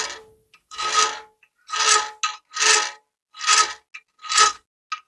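A round file rasping back and forth across the spine of a steel knife blade held in a vise, cutting a notch: seven even strokes, a little under one a second, each with a faint ring from the blade.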